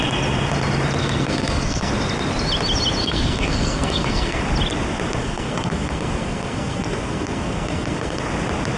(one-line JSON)
{"title": "Unnamed Road, Bremen, Germany - Dripping water", "date": "2020-05-12 15:00:00", "description": "The water dripping onto a wooden structure.", "latitude": "53.22", "longitude": "8.50", "altitude": "17", "timezone": "Europe/Berlin"}